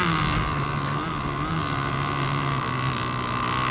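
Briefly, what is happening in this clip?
Several radio-controlled racing boats running flat out together, their high engine whine wavering in pitch as they race. The sound slowly fades as the boats move away.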